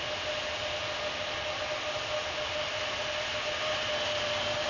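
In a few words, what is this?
jet engine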